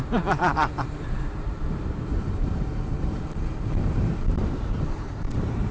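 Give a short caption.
Sport motorcycle ridden at speed, its engine note climbing slowly as it pulls through a gear under heavy wind rumble on the microphone.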